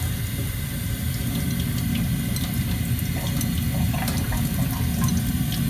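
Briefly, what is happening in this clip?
Tap water running into a stainless-steel sink and splashing over a honing stone as it is rinsed and rubbed by hand, with small scattered ticks.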